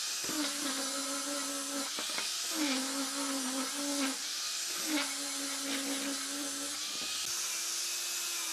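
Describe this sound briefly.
Bandsaw cutting a thick softwood block along a curved line.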